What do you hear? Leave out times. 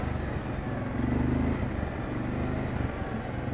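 ATV engine running while being ridden over a rough dirt trail, its pitch and loudness rising and falling repeatedly with the throttle.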